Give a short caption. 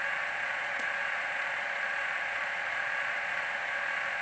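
Digitrax DCC sound decoder in a stationary N-scale KATO 115 series EMU model, playing a steady standing-train idle sound through the car's small built-in speaker. It is a hissing hum with several steady tones, with a few faint ticks.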